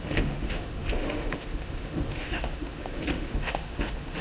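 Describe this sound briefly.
Flexible slicker brush (Flexkarda) raking through a maltipoo's fluffy coat in short brushing strokes, one after another in quick succession.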